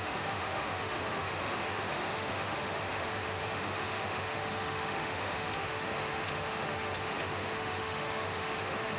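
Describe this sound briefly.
Steady mechanical drone of running machinery, an even hum with a constant tone that does not change, with a few faint light ticks on top.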